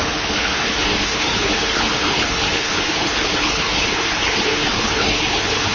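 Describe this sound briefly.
Aquarium water running steadily, with the constant hum of the tank's pump.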